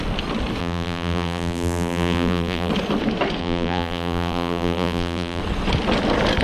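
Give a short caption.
Orbea Laufey mountain bike ridden down dry dirt singletrack: a steady rush of tyre noise and wind on the microphone.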